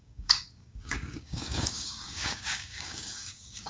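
A wet smack from licking food off the fingers about half a second in, then a paper napkin rustling and crinkling for about two and a half seconds as it is pulled out and handled.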